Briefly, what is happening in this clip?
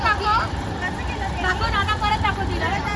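Overlapping chatter of a group of children and adults, with no single clear speaker, over a low steady rumble.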